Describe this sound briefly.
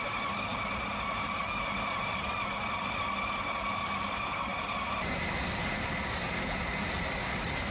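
Food processor with a steel blade running steadily under load, kneading a thick vital-wheat-gluten dough until it turns chewy.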